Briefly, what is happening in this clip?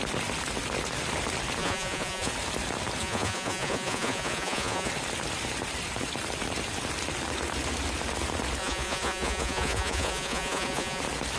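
Steady rain falling: an even hiss dotted with many sharp, close drop hits.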